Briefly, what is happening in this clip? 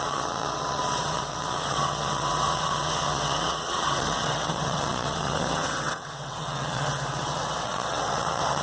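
Stump grinder's gasoline engine running steadily at high speed while its cutter wheel grinds out a large cottonwood root, with a few brief dips in level.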